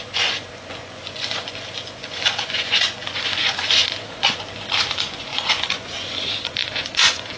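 Hands working a styrofoam line holder and nylon fishing line: faint rubbing and crinkling with scattered soft clicks, and one sharp click about six and a half seconds in.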